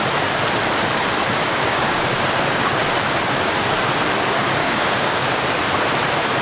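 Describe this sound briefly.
Waterfall: a steady rush of falling water.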